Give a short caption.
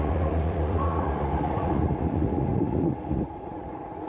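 Railway locomotive running at a station, giving a steady low hum.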